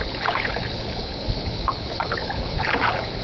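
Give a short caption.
Kayak paddle strokes in calm river water.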